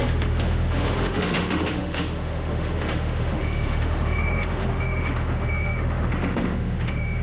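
A midi excavator's diesel engine runs steadily under load while the bucket teeth rake through rocky soil, with scraping and knocks of stones. About three and a half seconds in, a backup alarm gives about six short, even beeps at one pitch.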